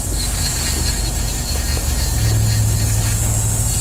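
Electric nail drill (e-file) running with a diamond ball bit against the skin at the cuticle, a faint steady hum that grows a little stronger about halfway through.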